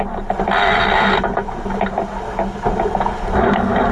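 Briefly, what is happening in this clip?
A 49er skiff sailing fast.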